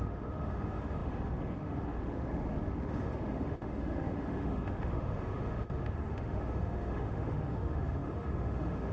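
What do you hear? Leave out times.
Helicopter turbine engine and main rotor running on the ground, heard from inside the cabin: a loud, steady rumble under several constant high whines.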